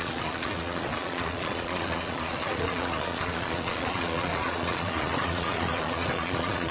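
Ferry boat's engine running steadily, a dense low mechanical rumble that grows a little louder toward the end.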